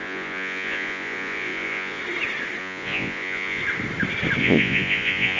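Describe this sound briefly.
Wild songbirds chirping and calling.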